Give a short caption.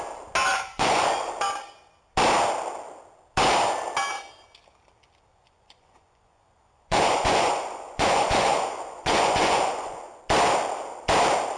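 A handgun fired in rapid strings.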